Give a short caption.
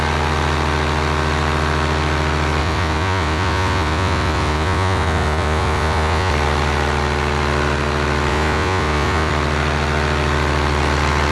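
Paramotor's two-stroke engine and propeller running steadily in flight.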